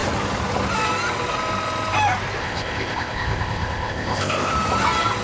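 Chickens clucking now and then over the steady running of a wheel loader's engine.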